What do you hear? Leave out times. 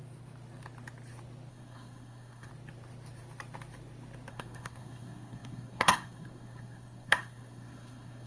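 Sharp plastic clicks and taps from a white plastic wireless alarm keypad's housing being handled and pressed. There is a pair of clicks.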